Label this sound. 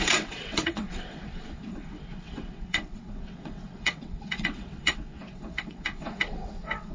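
drain bolt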